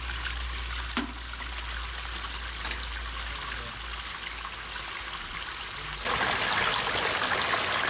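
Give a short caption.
Water from a small garden pond waterfall splashing into the pond, heard in two versions.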